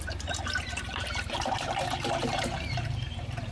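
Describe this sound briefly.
Small birds chirping.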